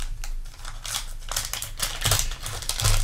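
Foil trading-card booster pack wrapper crinkling and tearing as it is ripped open by hand, in a run of irregular crackles.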